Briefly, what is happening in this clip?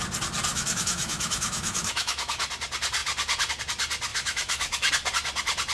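Sandpaper rubbed by hand over a small steel piece from a microwave oven transformer, in rapid back-and-forth strokes.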